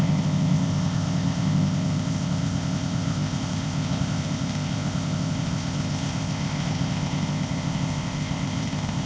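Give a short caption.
Small air-cooled petrol engine of a self-propelled trencher machine running steadily at a constant speed, with no change in pace.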